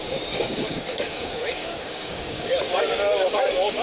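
Outdoor background hiss picked up by a police body camera, with a single sharp click a little over a second in. In the last second or so, indistinct voices start talking.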